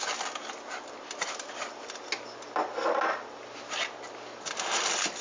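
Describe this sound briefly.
Silicone spatula stirring and scraping melting butter in a nonstick frying pan.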